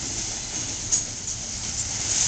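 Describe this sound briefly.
Intermodal freight train cars, double-stack well cars and trailer flatcars, rolling past close by. The steel wheels give a steady heavy rumble on the rail, with clicks over the rail joints and a high wheel squeal that comes and goes.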